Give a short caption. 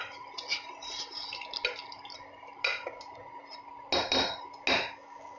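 A ladle stirring jackfruit curry in an open pressure cooker, wet stirring with scrapes and clinks against the pot's metal side.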